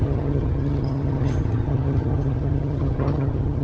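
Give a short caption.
Ocean 16 ferry's engines running with a steady low drone as the boat berths.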